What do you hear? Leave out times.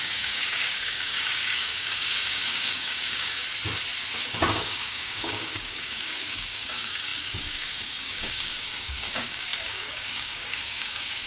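Minced-meat kebab patties sizzling steadily in butter ghee on a cast iron grill pan.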